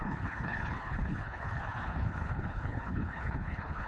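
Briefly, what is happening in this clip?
A huge flock of snow geese calling all at once: a dense, unbroken chorus of high honks, almost deafening.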